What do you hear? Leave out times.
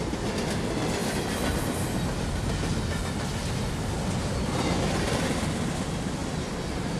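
Empty double-stack intermodal well cars of a freight train rolling past close by.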